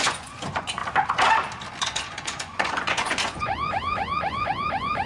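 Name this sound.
car alarm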